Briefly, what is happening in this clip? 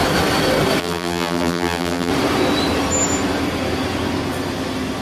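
Diesel multiple unit passenger train running past at close range, its wheel and engine noise fading steadily as the last coach moves away.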